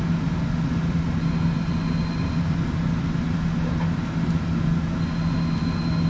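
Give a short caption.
Electric fan running with a steady low hum.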